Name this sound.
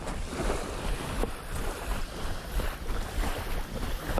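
footsteps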